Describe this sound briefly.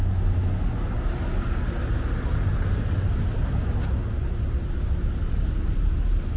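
Steady low rumble of road traffic, with vehicles running close by.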